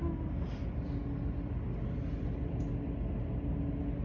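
Suburban electric train running, heard from inside the carriage: a steady rumble with a steady hum.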